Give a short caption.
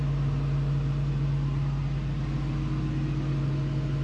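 Komatsu PC210LC-11 excavator's diesel engine running steadily at idle.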